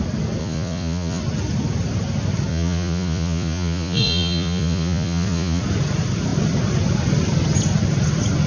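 Steady low background rumble of outdoor ambience, with a short high-pitched squeak about four seconds in and two faint high chirps near the end.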